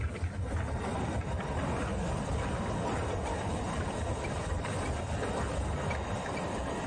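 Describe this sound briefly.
Steady wind rush over a bike-mounted microphone with a low road rumble, from a Harley-Davidson LiveWire electric motorcycle cruising at about 50. There is no engine note.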